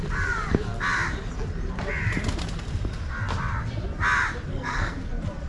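Crows cawing repeatedly, a string of short harsh caws about one a second.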